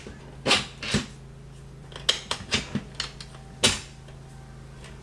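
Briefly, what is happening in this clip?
Sharp clicks and knocks from a metal lighting track being handled against a ceiling.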